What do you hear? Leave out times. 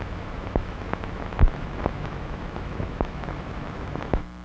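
Worn optical film soundtrack running out: faint hiss and hum broken by sharp clicks and pops.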